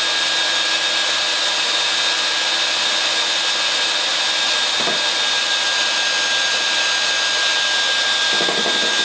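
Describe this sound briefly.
Variable-speed electric drill spinning a stainless steel Cyklone paddle mixer in a tin of separated paint.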